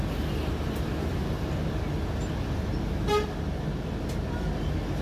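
Steady low rumble of a Scania articulated bus driving, heard from inside the cabin. A single short horn toot sounds about three seconds in.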